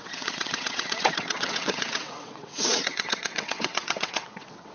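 Airsoft guns firing full-auto at some distance: two rapid strings of light clicking shots, about ten a second, the first in the opening two seconds and the second from about three seconds in, with a brief louder hiss just before the second string.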